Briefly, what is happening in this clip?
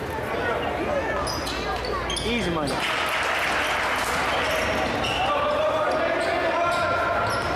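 Gymnasium game sound: indistinct spectator and bench chatter over a basketball bouncing on a hardwood court, with knocks and short squeaks from play on the floor.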